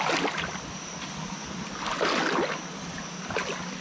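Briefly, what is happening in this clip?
Rustling and crackling of forest vegetation in about seven short bursts, as a person works among bamboo clumps, over a steady high-pitched insect drone.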